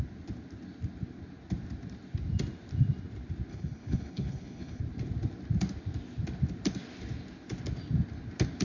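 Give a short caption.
Typing on a computer keyboard: irregular key clicks, a few of them louder than the rest.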